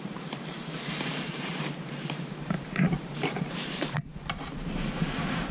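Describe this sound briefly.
Handling noise of plastic DIN speaker plugs and their thin cables being sorted and pushed into the speaker sockets on the back of an amplifier: scattered irregular clicks, taps and rustling.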